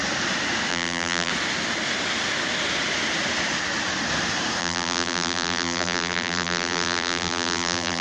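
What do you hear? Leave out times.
Waterfall water pouring over rock ledges and splashing into a plunge pool: a loud, steady rush of noise.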